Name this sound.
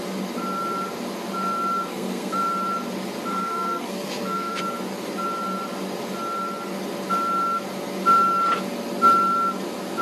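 backup alarm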